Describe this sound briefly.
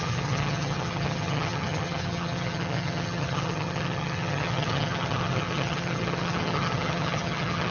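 New Idea 705 Uni System forage harvester chopping corn silage under load: a steady engine drone with a constant low hum over a dense rush of machine noise.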